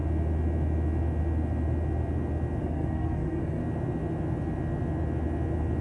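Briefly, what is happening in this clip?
Boeing 737-800's CFM56-7B24 turbofan engines running at climb power after takeoff, heard inside the cabin beside the wing: a loud, steady drone with a deep low rumble and a few constant whining tones above it.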